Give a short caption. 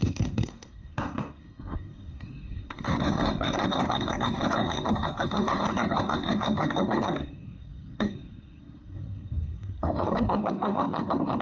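Stone pestle grinding raw rice grains in a stone mortar (cobek): fast, gritty scraping strokes in two long spells.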